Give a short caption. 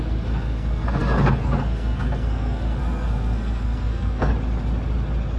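Excavator's diesel engine running steadily, with a few sharp clanks and knocks scattered through.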